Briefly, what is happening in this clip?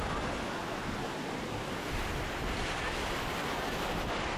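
Small waves washing onto a sandy beach, with wind buffeting the microphone.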